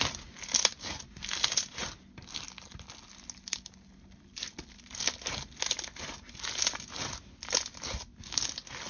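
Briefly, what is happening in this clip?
White-glue slushy floam slime full of hard plastic slushy beads, kneaded and pressed by hand.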